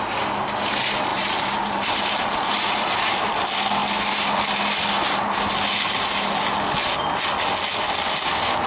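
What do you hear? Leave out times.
Clear plastic bag crinkling and rustling in irregular bursts as a motorcycle muffler is handled and unwrapped from it.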